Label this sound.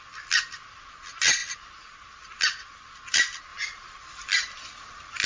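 swamphen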